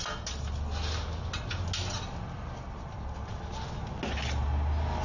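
Light metallic clinks and knocks, a handful spread apart, as a removed front wheel hub assembly and its metal parts are handled and set down, over a low rumble.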